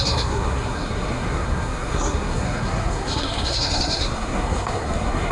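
A bird singing a short, rapid trill, twice about four seconds apart, with a few brief higher chirps in between, over a steady low background hum.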